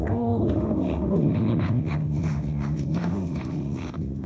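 A cat growling low and continuously, the pitch wavering, with a brief higher, stronger note shortly after it starts.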